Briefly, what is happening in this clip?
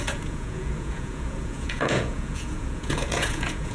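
Hands handling a cardboard watch box and its paper booklet: light rustling and scraping.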